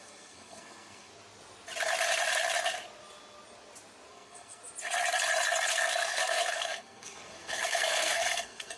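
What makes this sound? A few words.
rattle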